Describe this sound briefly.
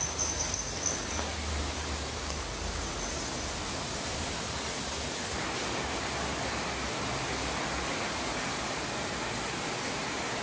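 Heavy rain making a steady, even hiss with no break.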